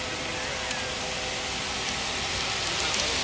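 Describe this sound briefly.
Wet concrete sliding down a cement mixer truck's chute and pouring into sidewalk forms, a steady rain-like rush, with the truck's engine running underneath.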